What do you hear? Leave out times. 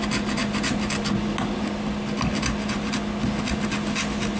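A small metal blade scraping leftover adhesive off the edge of a tablet's frame.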